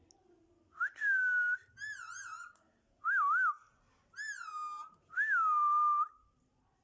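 Indian ringneck parakeet whistling: five loud whistles over about five seconds. Some slide down and then hold a steady note; others waver quickly up and down.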